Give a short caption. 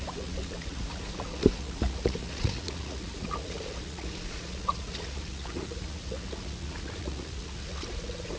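Steady low rumble of a bass boat sitting on the water.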